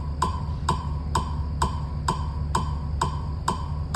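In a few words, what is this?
metronome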